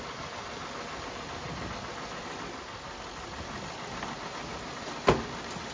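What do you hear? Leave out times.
Heavy earthmoving machinery's engine running steadily.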